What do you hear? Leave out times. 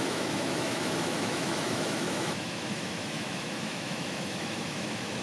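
Steady rushing of flowing water, a stream or waterfall.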